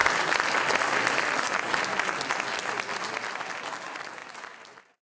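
Applause from many people clapping, fading out over the last couple of seconds and cut to silence about four and a half seconds in.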